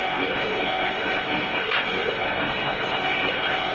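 Pork and its juices sizzling steadily in a stainless-steel Zepter pan on the gas flame, under layers of potato and onion. A single light click about two seconds in.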